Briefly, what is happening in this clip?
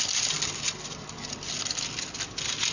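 Thin bamboo splints rustling, scraping and clicking against one another as they are woven by hand and pushed tight into a conical basket weave: an irregular run of quick, dry crackles.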